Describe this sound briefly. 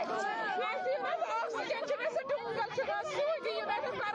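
Several women's voices, loud and overlapping throughout: crying out in grief and talking agitatedly over one another.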